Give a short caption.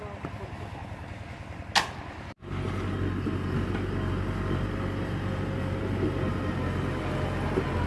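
Tractor engine running steadily.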